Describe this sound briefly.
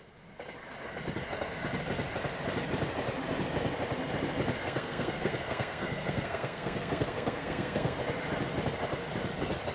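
An EF81 electric locomotive and a long rake of E26 Cassiopeia sleeper carriages passing close by: a loud rumble with the clickety-clack of wheels over the rail joints.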